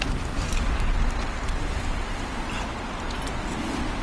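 Low, steady rumble of wind buffeting the microphone, with a couple of faint clicks.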